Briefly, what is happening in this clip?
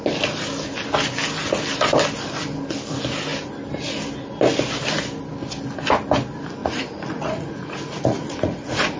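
A hand mixing flour into a wet batter in a plastic bowl.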